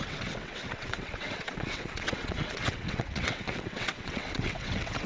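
Running footsteps crunching quickly and unevenly over dry, stony dirt ground.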